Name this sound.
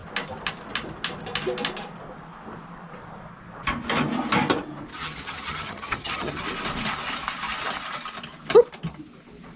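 baking tins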